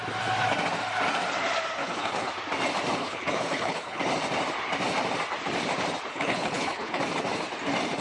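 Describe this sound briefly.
A WDP4D diesel locomotive goes by at speed.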